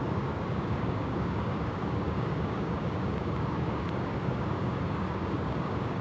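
Steady rush of stream water spilling over a small weir, an even, unbroken noise.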